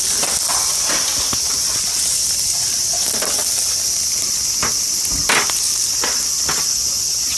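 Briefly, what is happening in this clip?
Steady high-pitched insect chorus.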